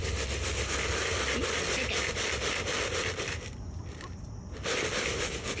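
Chicken feed being shaken in a container, a continuous rattling that stops for about a second near four seconds in and then starts again.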